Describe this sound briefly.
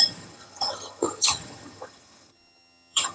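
Close-miked eating sounds, people biting and chewing food, in short separate bursts with silence between.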